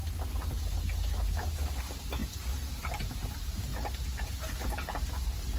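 An American Staffordshire terrier crunching dry kibble from a collapsible silicone bowl: a quick, irregular run of small crunches and clicks as she chews and noses through the pellets.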